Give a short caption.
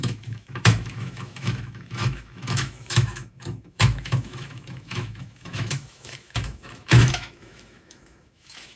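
Irregular clicks and knocks as a desktop PC's CPU cooler is worked loose and lifted off the motherboard inside a steel chassis.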